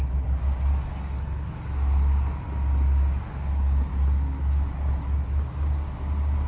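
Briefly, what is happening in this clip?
Diesel engine of a Komatsu D60P bulldozer running with a deep rumble.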